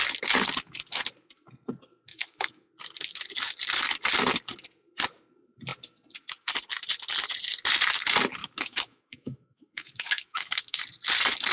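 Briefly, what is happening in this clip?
Trading cards being flicked through and set down on piles.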